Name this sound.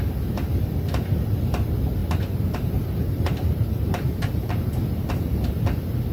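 ductwork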